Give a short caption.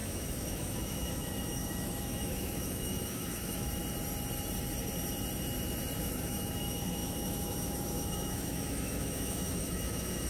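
Steady jet turbine noise of airliners on the apron: a loud, even rumble with several high, steady whining tones over it.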